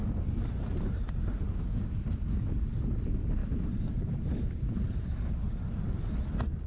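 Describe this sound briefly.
Wind buffeting the microphone of a handlebar-mounted camera over the steady rumble and rattle of a mountain bike rolling along a dirt trail, with scattered clicks from the bike over the ground.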